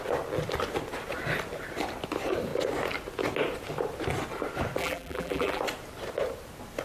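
Irregular crunching and rubbing of a rubber JLB Cheetah RC car tyre and its foam insert being squeezed and pressed with fingers to seat the foam, with a sharp click about three and a half seconds in.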